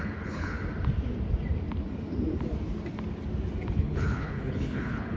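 Crows cawing a few times, with faint taps in between.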